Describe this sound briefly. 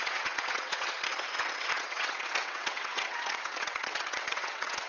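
Audience clapping and cheering.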